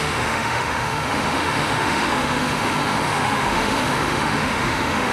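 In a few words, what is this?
chainsaw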